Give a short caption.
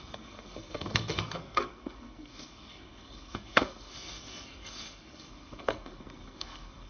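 Handling noise of a plastic dog poop-bag dispenser: irregular clicks and knocks as its case is opened and handled, with plastic bag rustling in between.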